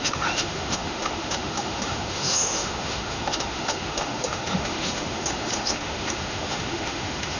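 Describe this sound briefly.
Wet chewing and lip-smacking of people eating braised pork leg by hand: an irregular run of sharp smacks and clicks, over the steady rush of a shallow stream.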